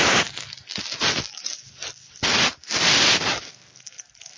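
Rustling noise in four short bursts, two of them close together near the middle.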